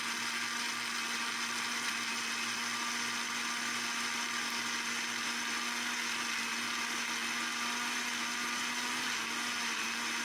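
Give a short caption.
Countertop blender running, crushing frozen cranberries and ice with syrup into a slush.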